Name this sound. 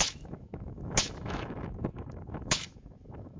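pistol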